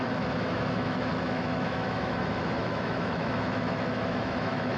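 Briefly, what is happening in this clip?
The four-cylinder Perkins diesel of a 2008 ASV PT-100 tracked skid steer loader runs steadily.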